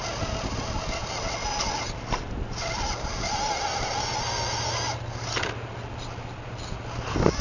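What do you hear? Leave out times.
Electric motor and geared drivetrain of a scale RC rock crawler whining in bursts as it is throttled up the rock.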